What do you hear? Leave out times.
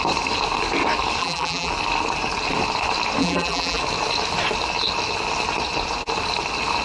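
Milky soup bubbling at a steady simmer in a small metal pot over an alcohol stove.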